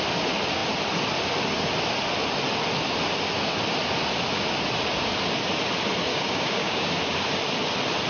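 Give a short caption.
Waterfall's falling water, a loud, steady rush that holds the same level throughout.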